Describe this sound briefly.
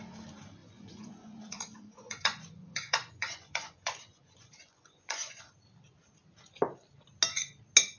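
Metal spoon clinking and scraping against a glass soup bowl and a ceramic plate while eating.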